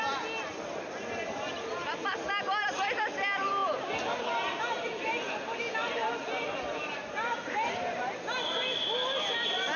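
Babble of many overlapping voices in a large hall, with louder shouting a couple of seconds in. A brief steady high tone sounds near the end.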